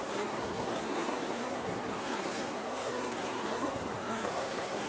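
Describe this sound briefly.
Wind buffeting the microphone over the steady rush of sea water along a moving boat.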